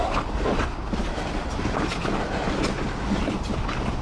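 Mountain bike rolling fast over rocky trail: a steady low rumble of tyres on dirt and stone, broken by irregular knocks and rattles as the wheels strike rocks, the loudest right at the start and another about two seconds in.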